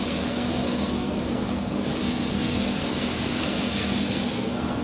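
PVC banner welding machine running as a blue PVC strip feeds through its rollers: a steady machine hum with a high hiss that swells for about the first second and again from about two seconds in until near the end.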